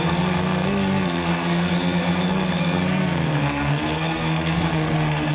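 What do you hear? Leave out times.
Quadcopter's electric motors and propellers buzzing, heard close up from on board, the pitch rising and falling as the throttle changes, with two deep swings in pitch, over a steady hiss.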